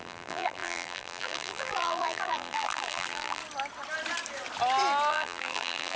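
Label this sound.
water splash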